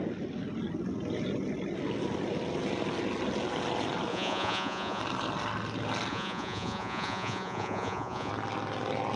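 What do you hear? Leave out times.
Avro Anson's twin radial engines running at take-off power as it rolls, lifts off and climbs away.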